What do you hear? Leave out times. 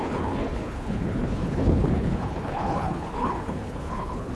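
Thunderstorm.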